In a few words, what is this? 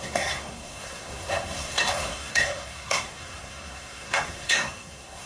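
spatula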